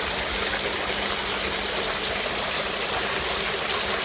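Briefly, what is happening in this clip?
Water running and trickling steadily while a snail pond is drained and refilled with fresh water, with a steady low hum underneath.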